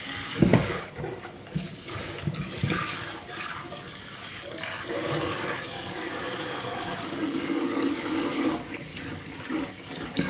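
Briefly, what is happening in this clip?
Kitchen faucet water spraying onto bean sprouts in a plastic colander in a stainless steel sink while hands stir and rinse them.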